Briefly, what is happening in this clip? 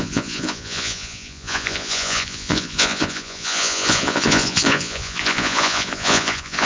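Footsteps crunching in trampled snow, with irregular rustling and handling noises and a few sharper clicks.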